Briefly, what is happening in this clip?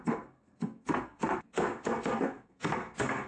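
Claw hammer striking along the back panel of a wooden cabinet: a few spaced blows.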